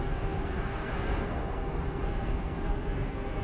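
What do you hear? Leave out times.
Electric bike ridden flat out at about 30 to 34 mph: a steady motor whine over heavy wind rush on the microphone and tyre noise from the road.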